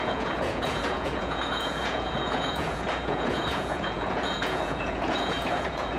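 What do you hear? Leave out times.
Wine bottling line running: rotary filler machinery with a steady mechanical hum and a thin high whine, and glass bottles clinking and rattling against each other and the star wheels.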